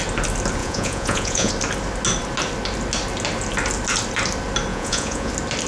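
Spatula slowly stirring vegetable oil into a thick gel base in a glass bowl: short sticky clicks, uneven, several a second.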